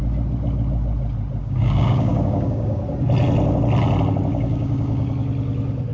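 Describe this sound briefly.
2003 Ford Mustang Mach 1's 4.6-litre DOHC V8, a replacement engine with about 38,000 miles on it, idling through its dual exhaust.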